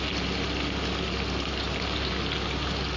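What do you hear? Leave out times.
Diced longganisa sausage and chicken meatloaf sizzling steadily in hot oil in a frying pan, with small crackles and pops throughout.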